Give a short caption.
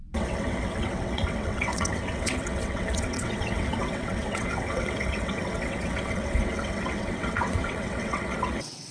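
A thin stream of tap water running into a sink, with a few small clicks and splashes as a cat plays in and drinks from the stream.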